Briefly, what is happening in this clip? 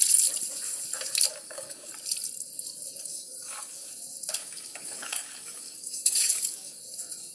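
Water splashing in bursts as it is poured from a container over a dog being bathed.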